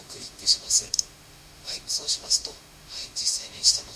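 A few short, sharp computer mouse clicks over faint, low murmuring speech.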